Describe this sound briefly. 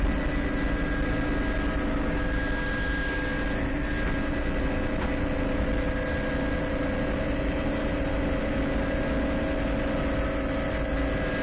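Helicopter engine and rotor noise heard from inside the cabin: loud and steady, with a constant high whine.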